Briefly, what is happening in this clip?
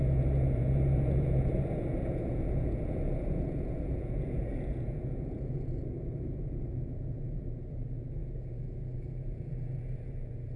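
Car engine and road noise heard from inside the cabin while driving, a steady low rumble.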